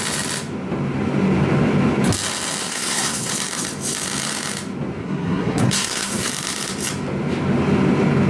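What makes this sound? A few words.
forge burner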